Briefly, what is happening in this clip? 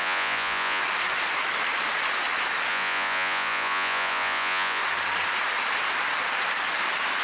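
Large concert-hall audience applauding.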